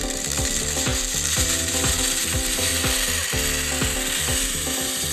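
Zipline trolley's pulley wheels running along the steel cable during a ride: a steady rattling whir that sets in just after the start.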